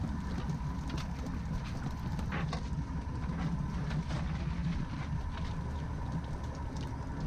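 Wind buffeting the microphone in a steady low rumble on a small boat, with a thin steady whine above it and a few light knocks as bait is handled with a dip net.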